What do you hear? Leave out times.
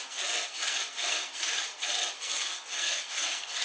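Bow drill in use: a wooden spindle spun back and forth in a wooden hearth board by a weighted bow, drilling for an ember.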